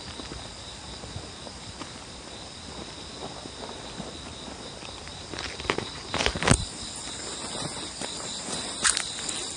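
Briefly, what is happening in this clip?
Crickets and other night insects trilling steadily.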